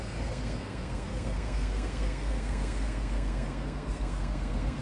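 Steady low rumble of city traffic, with faint voices of passers-by now and then.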